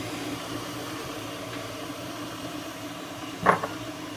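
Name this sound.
coffee machine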